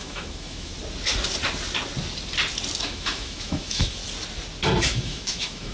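A few scattered light clicks and knocks in a quiet room, the loudest a single knock about four and a half seconds in.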